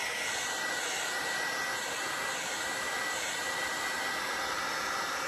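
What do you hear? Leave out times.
Handheld craft heat tool running steadily, a fan-driven hiss of hot air with a thin steady whine in it, blowing across wet acrylic paint to spread it into a bloom.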